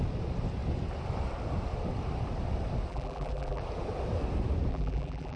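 Wind buffeting the microphone over the steady rush of turbulent tailwater pouring from a dam's running generators, a dense, unbroken low rumble with no distinct events.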